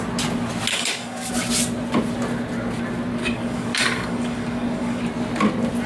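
Scattered light clicks and clinks of a barber handling his small tools and items, with a few sharper ones about one, two, four and nearly six seconds in, over a faint steady hum.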